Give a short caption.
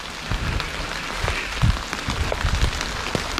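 Rain falling on dry fallen leaves and snow, with many scattered sharp ticks of drops, and footsteps through the leaf litter giving irregular dull thumps.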